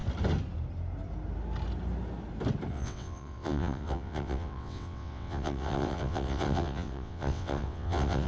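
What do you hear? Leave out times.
Garbage truck's diesel engine running steadily under many irregular knocks and clatters.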